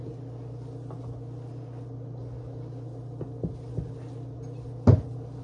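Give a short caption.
A gloved hand mixes raw ground meat in a stainless steel bowl.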